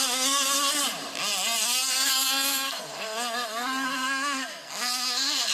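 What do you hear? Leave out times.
Radio-controlled speedboat's motor running at high speed, a high whine whose pitch dips sharply several times as the throttle eases.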